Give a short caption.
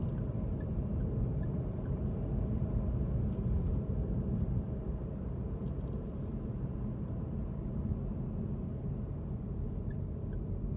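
Car driving in city traffic: a steady low rumble of engine and road noise.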